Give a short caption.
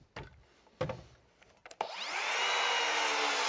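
Makita XSR01PT 18V X2 (36V) cordless rear-handle circular saw. A few soft handling knocks come first.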